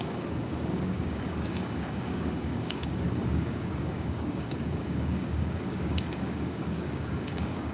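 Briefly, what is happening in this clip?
Computer mouse clicking.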